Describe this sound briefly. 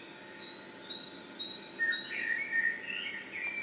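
Songbirds singing.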